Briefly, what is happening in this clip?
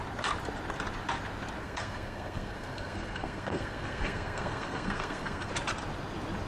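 Scattered sharp clicks and knocks of tripods, aluminium stepladders and camera gear being handled and packed up.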